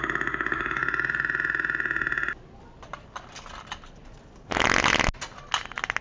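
A loud, pitched, rapidly pulsing growl-like sound lasts nearly three seconds, then cuts off. About four and a half seconds in, a fart noise-maker toy lets out a loud wet fart that trails off in a rapid sputtering rattle.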